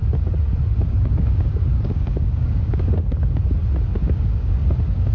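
Wind buffeting the microphone: a steady low rumble with scattered faint crackles and clicks.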